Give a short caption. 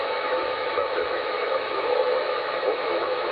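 CB radio receiver tuned to channel 38 (27.385 MHz), putting out steady static from its speaker while listening for distant skip signals.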